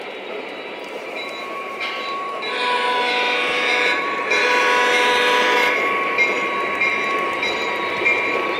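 Model Lionel GP35 diesel locomotive's sound system blowing its horn, a chord lasting about three seconds that starts about two and a half seconds in, over the steady rumble of the model freight train rolling past on three-rail track.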